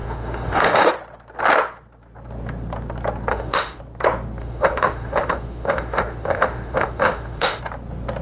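Nerf Rival Atlas XVI-1200 foam-ball blaster being worked: two loud sharp bursts about a second apart near the start, then after a brief gap a long run of sharp plastic clicks and clacks, a few much louder than the rest.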